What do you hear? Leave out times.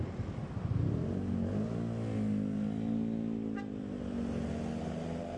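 A motor vehicle's engine running close by in street traffic.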